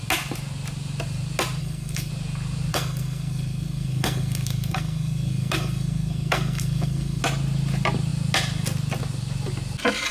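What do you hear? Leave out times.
Machete blade striking green bamboo poles, chopping notches into the tubes in a long run of sharp knocks.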